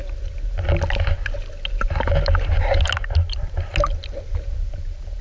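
Muffled underwater sound picked up through a camera held below the sea surface: a steady low rumble of moving water with scattered sharp clicks and knocks against the housing, and a faint steady hum underneath.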